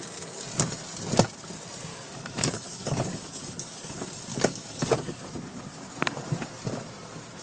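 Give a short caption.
Automatic car wash heard from inside the car: water jets hissing onto the body and glass while cloth wash strips and brushes slap and scrub against the windows and panels.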